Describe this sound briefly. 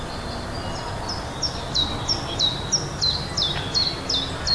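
Forest songbirds singing.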